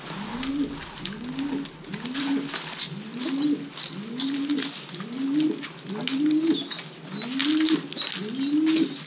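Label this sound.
pigeon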